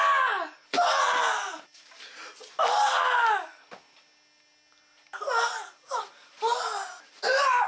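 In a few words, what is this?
human voice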